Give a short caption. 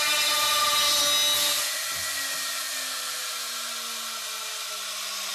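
High-speed router spindle motor of a CSR-300 CNC handrail drill running over a wooden rail.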